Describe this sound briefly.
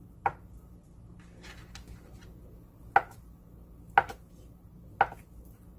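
Kitchen knife dicing ham on a plastic cutting board.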